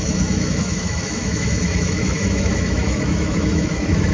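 Airbus A321neo's CFM LEAP-1A turbofans at takeoff thrust as the jet climbs away: a steady rumble with a faint high whine.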